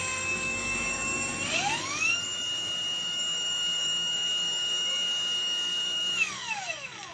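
Total 20V brushless cordless angle grinder running with no load: a steady whine at its low grinding speed that rises to a much higher pitch about one and a half seconds in, as the motor steps up to its fast cutting speed, holds there, then falls away near the end as the grinder is switched off and spins down.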